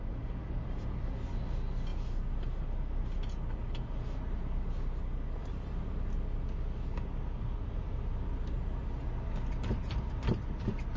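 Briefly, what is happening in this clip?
Diesel engine of a semi truck idling with a steady low rumble, heard from inside the cab.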